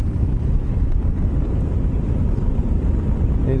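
Motorcycle riding at an even speed: a steady low rumble of wind buffeting the microphone, mixed with engine and road noise.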